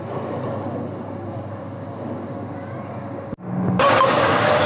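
Steady engine noise, with a faint steady tone, from a fire engine's pump working a hose as it sprays water. The sound breaks off sharply about three and a half seconds in and comes back louder and hissier.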